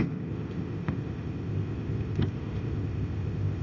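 Stanley Fatmax 97-546 ratcheting adjustable spanner being worked on a steel nut: one sharp metallic click just after the start, then two fainter ticks about one and two and a half seconds in, as the sprung jaw slips and resets for another turn. The jaw's return spring is weak.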